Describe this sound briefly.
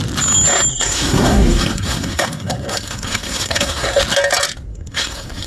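Plastic mailer bag and clear plastic wrapping crinkling and rustling as a package is handled and opened by hand.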